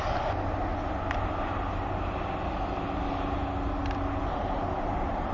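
Steady low rumble of outdoor background noise, with two faint clicks and a faint hum for a second or so past the middle.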